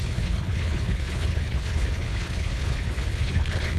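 Steady low rumble of a car's engine and tyres heard from inside the cabin, with heavy rain beating on the windshield and body.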